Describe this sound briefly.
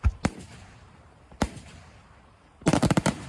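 Aerial firework shells bursting in an irregular barrage of sharp bangs, some single and some in rapid clusters.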